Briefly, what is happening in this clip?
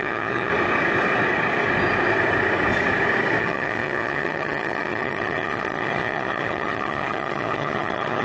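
Steady engine sound of a radio-controlled scale model construction vehicle, a Liebherr 634 crawler loader, running without a break over steady exhibition-hall background noise.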